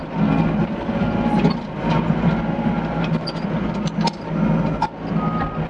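Doosan DX55 excavator's diesel engine running under digging load, its note swelling and easing every second or so, with scattered sharp knocks and clicks from the work.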